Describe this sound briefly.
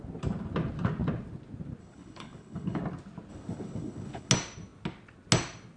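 A steel hammer striking metal.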